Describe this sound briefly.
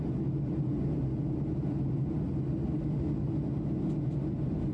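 Boeing 737-700 cabin noise in flight, heard inside the cabin: a steady low drone of the CFM56-7B engines and the airflow over the fuselage, with a constant low hum.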